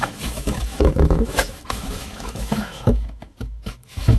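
Large cardboard box being handled and shifted by hand: rubbing and scraping of cardboard with several thumps, the loudest about a second in and others near three and four seconds.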